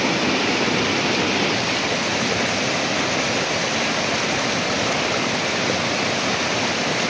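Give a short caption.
A small mountain waterfall and cascading stream: a steady rush of falling water.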